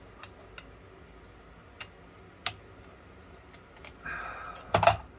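Small metal clicks and taps of an antique pistol's lock parts being handled and fitted together, a few seconds apart, with one much louder sharp clack about four and a half seconds in.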